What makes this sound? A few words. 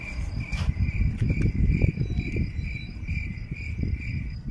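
crickets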